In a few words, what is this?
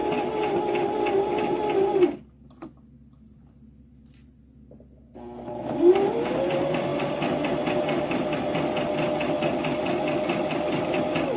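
sewing machine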